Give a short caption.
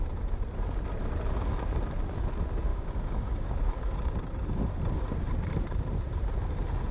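Wind rushing over the camera's microphone with the steady scrape of skis gliding over groomed snow on a downhill run, a heavy low rumble underneath.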